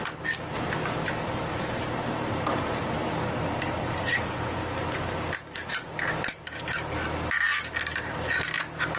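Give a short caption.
A small screwdriver scraping and clicking against the teeth and cup of a 2¾-inch hole saw, prying out the PVC plugs stuck inside it, in many short irregular metallic clicks and scrapes.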